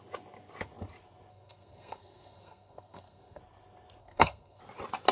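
Small plastic clicks and taps from hands working a GoPro Hero7 Black in its plastic frame mount, scattered and irregular, with the loudest, a sharp snap, about four seconds in and another just before the end.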